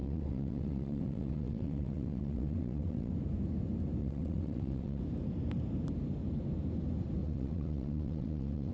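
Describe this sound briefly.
Airliner cabin noise in cruise: a steady low rumble of engines and rushing air heard from inside the cabin, with a faint even hum.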